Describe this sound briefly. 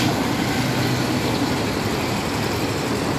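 Steady low rumble of city traffic, swelling and fading slightly.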